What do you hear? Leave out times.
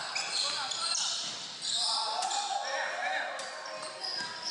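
A basketball game in an echoing gym: the ball bouncing on the hardwood floor amid players' indistinct voices.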